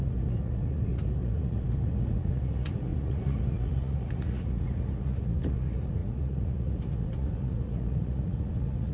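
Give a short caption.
Steady rumble and low hum inside a carriage of Queensland Rail's electric Rockhampton Tilt Train running along the track.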